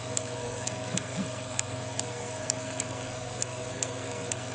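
Videojet 1510 inkjet printer running its automatic flush cycle: a steady machine hum with sharp clicks about every half second as its solenoid valves open and close to flush ink from the print head and nozzle.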